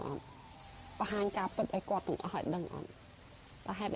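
A person speaking in short phrases over a steady high-pitched hiss.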